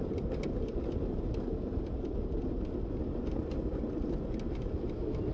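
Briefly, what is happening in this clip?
Mack Granite plow truck driving along a snow-covered road, its plow and wing blade pushing snow aside: a loud, steady, low rushing rumble of engine, tyres, wind and spraying snow, heard from outside the cab, with scattered light clicks.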